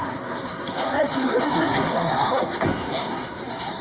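A car driving past on the street, with indistinct voices nearby and a single sharp knock close to three seconds in.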